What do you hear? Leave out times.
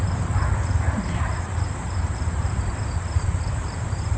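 Steady high-pitched drone of an insect chorus, with a low rumble underneath.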